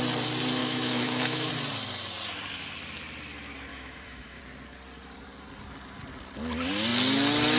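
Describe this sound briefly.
String trimmer cutting grass at full speed.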